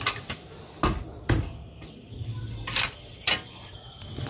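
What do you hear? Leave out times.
Small metal hand hoe chopping and scraping loose soil while filling in around a newly planted seedling: irregular sharp knocks and scrapes with dull thumps.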